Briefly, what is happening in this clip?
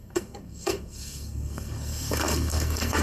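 Light clicks and clatter of small hard metal and plastic parts being handled around a Brother Star 400 sewing machine.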